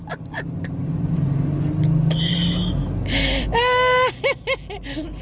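Low steady rumble of a car on the move. A little past the middle comes a short held tone, then a few brief pitched sounds.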